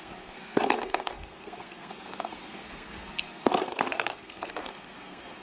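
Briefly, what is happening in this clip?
Hollow plastic toy balls dropping onto a plastic toy base and clattering against each other, in three bursts.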